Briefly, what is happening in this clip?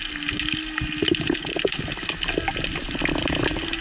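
Underwater sound picked up by a camera in its housing: a steady bed of scattered sharp clicks and crackles.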